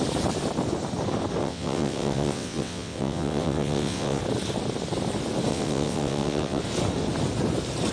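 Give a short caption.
Steady low rumble of a motorboat under way with the wash of water along the hull, mixed with wind buffeting the microphone.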